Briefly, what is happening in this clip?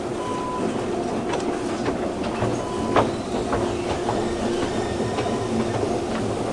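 Long metro-station escalator running downward.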